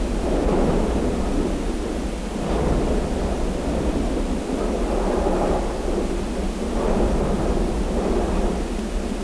Soundscapes > Nature
Recorded in the ruins of an old haunted windmill on the island of Tinos, Greece.
creepy, sinister